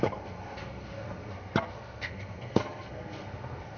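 A tennis rally on a clay court: sharp, crisp racket strikes on the ball, roughly once a second, two close together at the start, over a low, steady crowd background.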